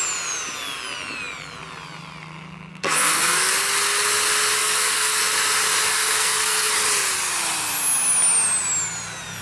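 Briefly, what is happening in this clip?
Hand-held rotary grinder with an abrasive bit grinding carbon deposits out of the port of a Suzuki Smash 110 cylinder head.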